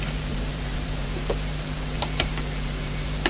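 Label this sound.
test tone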